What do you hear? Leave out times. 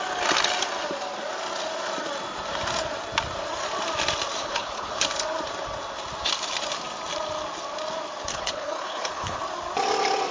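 Electric motor and gear drive of a Traxxas TRX-4 RC crawler whining, the pitch rising and falling with the throttle as it creeps over rocks. Tyres crunch on gravel and stones click and knock under the wheels.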